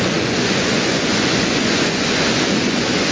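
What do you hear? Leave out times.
Water pouring over a stone weir and rushing down the river below it: a steady, unbroken white-water noise.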